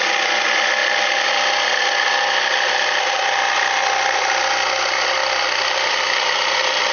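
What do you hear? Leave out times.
Jigsaw cutting through 3/4-inch plywood, sawing out a slot.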